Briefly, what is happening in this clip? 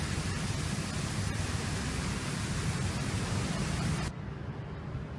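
Water cascading down a stepped fountain, a steady full hiss of splashing water.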